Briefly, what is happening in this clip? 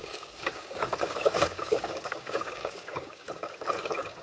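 Rushing river water splashing against a small paddled boat running through choppy rapids, with short sharp splashes and a few low thumps.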